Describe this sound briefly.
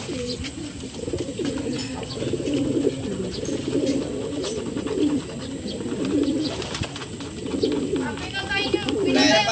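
Racing pigeons cooing, low warbling coos repeating and overlapping one after another.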